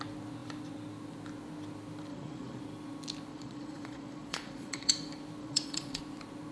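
Small plastic clicks and taps as a battery is fitted into a GoPro Hero 3+ and its battery door is handled and pressed shut, with a cluster of sharper clicks about four and a half seconds in. A faint steady hum runs underneath.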